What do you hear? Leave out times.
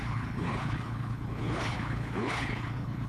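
Dirt bike engines close by: the orange KTM 450SX's single-cylinder four-stroke running steadily near the microphone while other trail bikes ride up and rev past.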